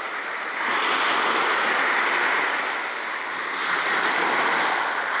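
Small waves breaking and washing up a pebble beach. The surf swells and eases in two surges.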